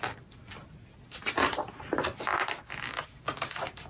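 Pages of a large picture book being turned and handled: short papery rustles and light taps, the two loudest about a second apart in the middle.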